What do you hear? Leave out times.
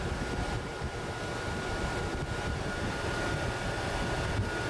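DC-powered split air conditioner just switched on and cooling: air rushes steadily from its vents.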